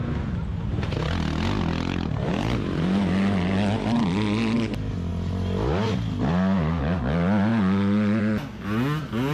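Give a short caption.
Small youth quad bike engines revving hard through mud, their pitch rising and falling over and over as the riders accelerate and ease off.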